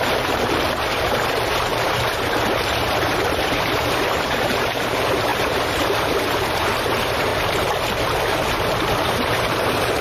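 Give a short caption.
Steady wash of water at the edge of a dock, an even rushing hiss with no pauses, and a faint low hum beneath it.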